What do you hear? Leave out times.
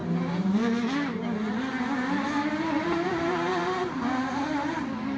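Several autocross race car engines revving hard on a dirt circuit, their pitch rising and falling over and over as they accelerate and lift off.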